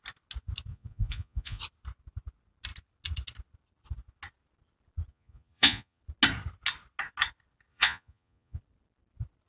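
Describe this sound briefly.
Click-type torque wrench working lug nuts on an alloy wheel: runs of sharp ratchet clicks in several clusters.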